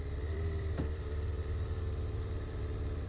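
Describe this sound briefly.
Kawasaki ZXR250 inline-four motorcycle engine pulling away and accelerating through the gears. Its pitch climbs with the revs and drops at each gear change, several times over.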